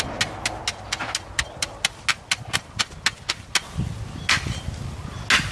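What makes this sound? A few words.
hoe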